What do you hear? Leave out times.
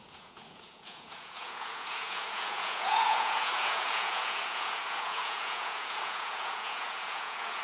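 Audience applause that thins out with scattered knocks of footsteps.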